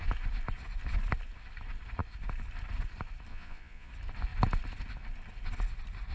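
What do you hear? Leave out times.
Downhill mountain bike rolling fast down a rough dirt trail: a continuous low rumble from the tyres, with frequent irregular knocks and rattles from the bike as it hits bumps and roots.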